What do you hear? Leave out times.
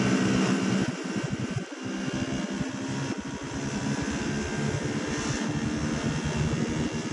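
Motor scooter engine running on the move.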